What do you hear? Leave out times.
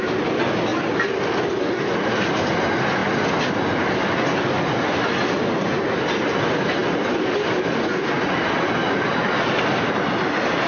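Diesel freight train's horn sounded as it nears the level crossing.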